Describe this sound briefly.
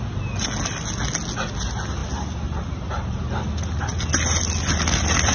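A golden retriever giving short barks and whines.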